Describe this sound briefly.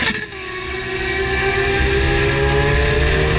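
Sport bike engine accelerating hard under load, its pitch climbing through the revs.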